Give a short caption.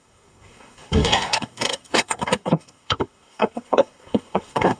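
Wooden lamp-base parts handled on a wooden workbench and fitted onto a threaded steel rod.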